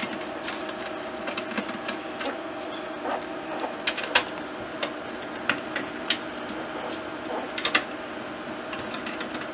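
Scattered light clicks and ticks of a hand screwdriver turning out small screws and of fingers handling the metal computer case, over a low steady hum.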